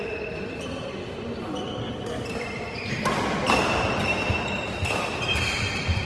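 Badminton rackets hitting shuttlecocks, a few sharp strikes from about three seconds in, with short sneaker squeaks on the court mat, echoing in a large hall.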